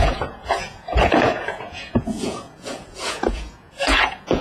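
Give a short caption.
Trading-card hobby box and foil card packs being handled on a table: a run of short separate rustles, crinkles and light taps as the packs are tipped out and picked up.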